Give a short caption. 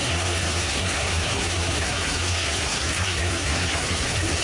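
Water running steadily through a fish-room aquarium system, with a constant low hum beneath it.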